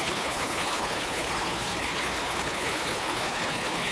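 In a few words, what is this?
noise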